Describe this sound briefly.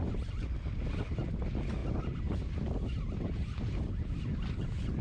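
Wind buffeting the microphone, with choppy sea water washing against the side of a small boat: a steady low rumble.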